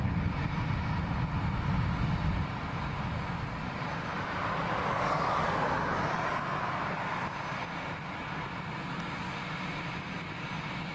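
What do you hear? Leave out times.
Jet engines of an Airbus A320-family airliner running at takeoff power during its takeoff roll.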